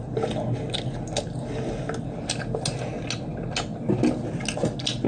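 Someone chewing a bite of cheese pizza close to the microphone: a run of short wet mouth clicks and smacks, with a brief vocal sound near the end.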